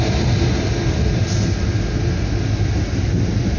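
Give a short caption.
A train running along the track, heard from on board: a steady low rumble of wheels on rail with irregular heavier knocks.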